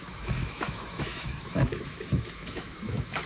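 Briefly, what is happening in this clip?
A deck of tarot cards being shuffled by hand.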